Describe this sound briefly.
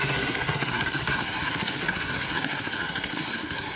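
Quick Capung Metal two-wheel hand tractor's small single-cylinder diesel engine running steadily under load while tilling a flooded paddy.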